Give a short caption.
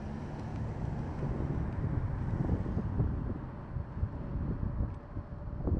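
Street traffic noise heard while riding an e-scooter, with wind rumbling on the microphone.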